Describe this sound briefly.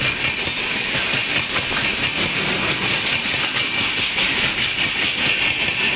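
Karnataka Sampark Kranti Superfast Express passing at speed without stopping: steady clatter of its coach wheels over the rails.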